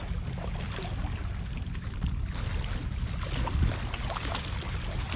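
Steady wind rumble on the microphone with small waves lapping against the rocks of a jetty.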